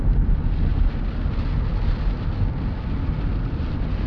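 Road and wind noise heard from inside a moving car: a steady, loud low rumble.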